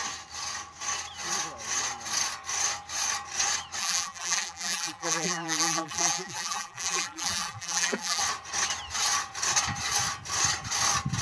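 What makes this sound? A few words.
crosscut saw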